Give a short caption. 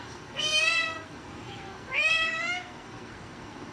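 Blue Indian ringneck parakeet mimicking a cat.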